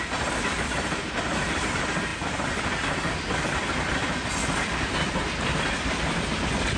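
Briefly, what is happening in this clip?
Freight train hauled by a two-section VL10U electric locomotive rolling past, its wagon wheels clattering over the rail joints.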